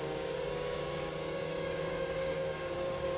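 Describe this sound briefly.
FPV quadcopter's brushless motors and propellers whining, heard from the onboard GoPro, the pitch rising and falling again and again as the throttle changes.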